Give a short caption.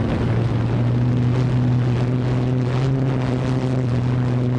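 Multirotor drone's electric motors and propellers humming steadily at an even pitch, picked up by the camera on board, with wind hiss over the microphone.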